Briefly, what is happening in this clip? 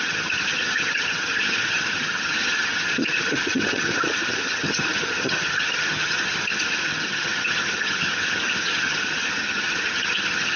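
Heavy rain pouring off a roof edge and splashing onto the ground, a steady hiss with frequent sharp ticks of individual drops.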